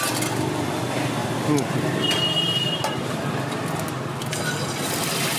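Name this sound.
frying eggs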